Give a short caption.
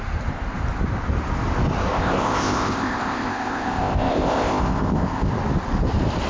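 Cars passing on the road close by, tyre and engine noise swelling and fading a few times, with wind buffeting the microphone.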